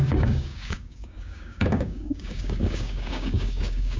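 Worn leather hiking boot being handled: a few quick thumps at the start and another a little under two seconds in, then rustling and scraping as a hand works inside the boot.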